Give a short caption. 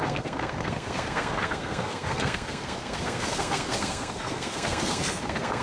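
Mumbai suburban electric train running at speed: steady rumble with wheels clicking over rail joints and points, and wind buffeting the microphone.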